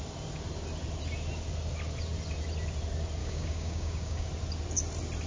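Grasshopper sparrow singing: near the end, a short high note and then a brief, very high insect-like buzz, faint over a steady low rumble.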